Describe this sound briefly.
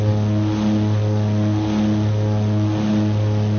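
Seaplane's propeller engines at takeoff power through the takeoff and climb, heard from inside the cabin: a steady low drone with a slow pulsing beat.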